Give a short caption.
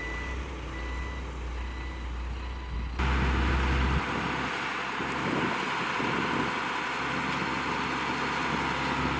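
Heavy diesel engine of a Dongfeng dump truck running.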